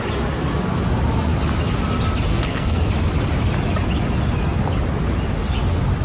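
Outdoor ambience: a steady low rumble of wind on the microphone with distant traffic, and faint short bird chirps now and then.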